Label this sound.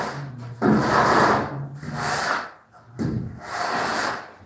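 floor screeding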